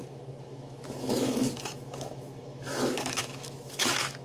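Small plastic slime tubs being handled and moved on a tabletop, with a sharp knock about four seconds in as one is set down. A steady low hum sits underneath.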